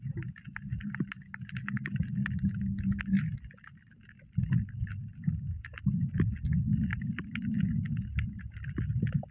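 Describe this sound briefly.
Muffled water sloshing and gurgling, rising and falling unevenly, with short clicks scattered throughout.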